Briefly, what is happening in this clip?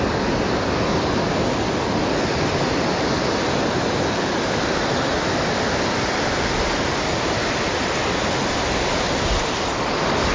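Ocean surf breaking and washing through the shallows in a steady rush.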